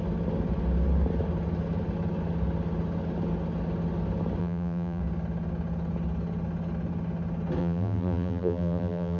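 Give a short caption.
LG 7 kg front-loading washing machine in its interim spin, with a slightly unbalanced load. The drum runs with a steady low hum.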